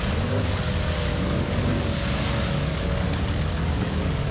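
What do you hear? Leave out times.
Polaris RZR Pro XP side-by-side's engine revved up and down over and over as its paddle tires spin and churn in deep mud, with a steady drone between the revs.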